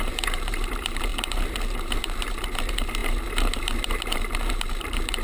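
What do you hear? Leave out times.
A GoPro camera tied to a road bike's handlebar with a shoelace vibrating as the bike rides over pavement: a steady buzzing rattle with rapid clicks, the loose mount shaking against the bars.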